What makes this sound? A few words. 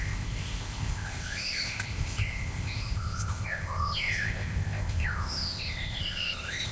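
bird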